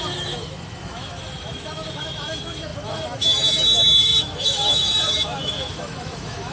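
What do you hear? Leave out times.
Street crowd shouting and talking over steady traffic noise.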